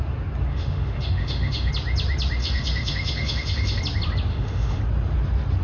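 A songbird sings a rapid run of about fifteen repeated short notes, some five a second, starting about a second in and lasting about three seconds. Under it is a steady low outdoor rumble.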